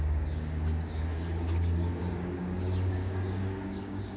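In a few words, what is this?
ambient hum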